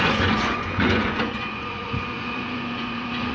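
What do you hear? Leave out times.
Hitachi EX200 excavator's diesel engine running with a steady hydraulic whine while it handles a granite block onto a truck, with several short, sharp knocks and bursts of noise scattered through.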